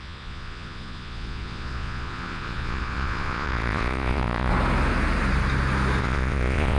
水璉村, Shoufeng Township - Cicadas sound
Cicadas sound, Traffic Sound, Birdsong, Very hot days
Shoufeng Township, 花東海岸公路, 28 August 2014, 17:24